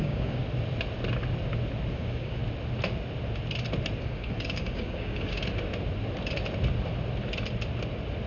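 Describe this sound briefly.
Ratchet torque wrench clicking in short, irregular bursts as a spark plug is tightened into the cylinder head, over a low steady hum.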